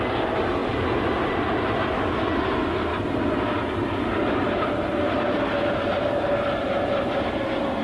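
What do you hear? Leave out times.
Jet airliner landing: steady engine and airflow noise with a tone that slides slowly down in pitch as the aircraft passes.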